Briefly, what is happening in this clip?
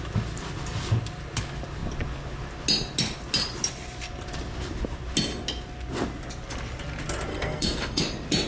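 Hammer blows on a construction job, each strike with a short bright ring.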